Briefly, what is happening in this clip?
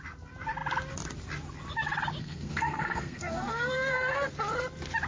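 Domestic turkeys calling among chickens.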